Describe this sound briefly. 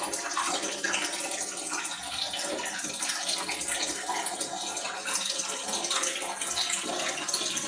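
Water running and splashing steadily, with scattered clicks and knocks of things being handled.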